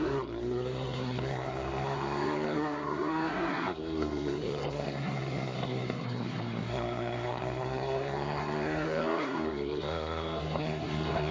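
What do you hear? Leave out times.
Onboard sound of a pitbike's small single-cylinder engine at track pace, its revs climbing and falling again and again.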